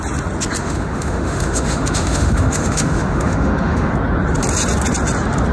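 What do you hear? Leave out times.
Light, irregular pattering and scuffing of a small dog's claws on paving stones as it runs, over a faint steady rumble of outdoor air noise.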